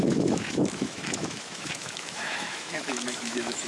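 Men's voices: laughter and talk trailing off in the first second, then a faint voice with a wavering pitch near the end. Light footsteps on pavement run under it.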